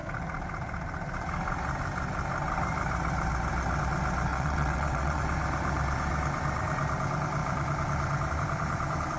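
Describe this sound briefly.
Caterpillar 3208 V8 diesel engine of a 1986 Ford 8000 truck idling steadily, heard up close at the open engine bay.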